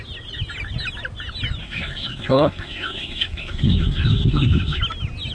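A flock of month-old gamefowl chicks peeping constantly in short, high chirps, with one louder call sliding down in pitch about two and a half seconds in.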